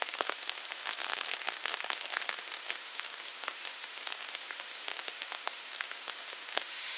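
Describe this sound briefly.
Steady rain in a forest.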